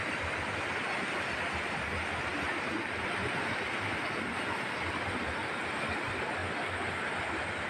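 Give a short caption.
A waterfall's water rushing steadily over rock slabs and small cascades, loud and even throughout.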